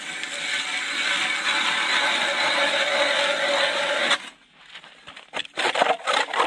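Hand ice auger boring through thin first ice, about 8 cm thick: a steady grinding scrape of the blades cutting ice that stops abruptly about four seconds in, followed by a few irregular scrapes and knocks.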